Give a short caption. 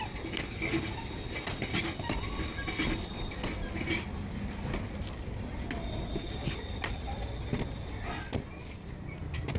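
A long curved knife chopping and slicing through the fibrous husk of palmyra palm fruit: sharp, irregular cuts and knocks.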